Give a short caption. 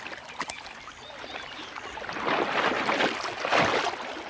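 Crocodiles thrashing and spinning on a carcass in a shallow, muddy pool, splashing and sloshing the water. The sound rises and falls in several louder surges.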